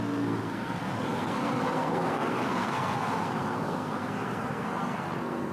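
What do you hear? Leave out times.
A road vehicle passing by.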